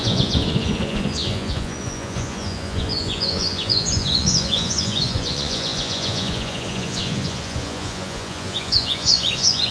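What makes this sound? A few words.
bird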